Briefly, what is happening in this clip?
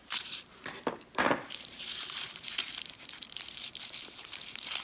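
Yellow paper wrapping of a small packet being torn and unfolded by hand, crinkling and crackling throughout.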